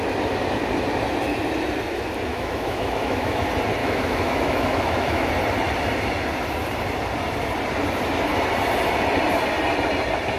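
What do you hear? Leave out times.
A long freight train of open-top coal wagons rolling past.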